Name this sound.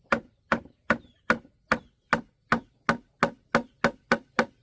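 chopping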